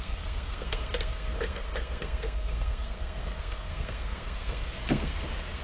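Steady low electrical hum under an even hiss, with a few small sharp clicks and ticks about a second in and a single duller knock near the end.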